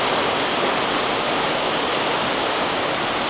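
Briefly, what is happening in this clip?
Steady rushing of a tall waterfall.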